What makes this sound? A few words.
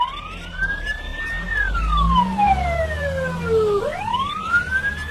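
siren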